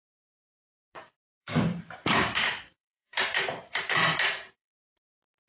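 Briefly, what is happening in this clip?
Irregular knocks and thuds of wooden pieces and a hand plane being handled and set down on a wooden workbench, in several short clusters with quiet gaps between them.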